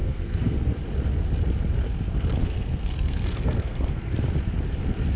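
Wind rushing over the camera microphone and tyre rumble from a road bike riding over cracked, patched asphalt, with a few faint bumps.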